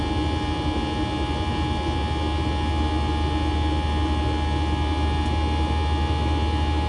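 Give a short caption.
Steady cabin noise of a Boeing 737-700 in flight shortly after takeoff, heard from a window seat over the wing: its CFM56-7B turbofan engines running with a deep drone, a rushing hiss and several steady whining tones.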